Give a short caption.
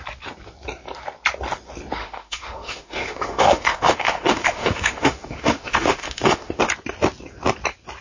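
Close-miked mukbang eating sounds.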